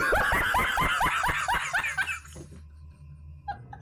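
A man laughing loudly in a rapid run of 'ha' bursts, about five a second, for roughly two seconds, then falling away. Another, quieter run of short pulses starts near the end.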